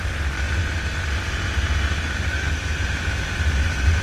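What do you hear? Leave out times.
Yamaha Fazer 250's single-cylinder engine running steadily under load on an uphill climb, with wind rumbling on the microphone.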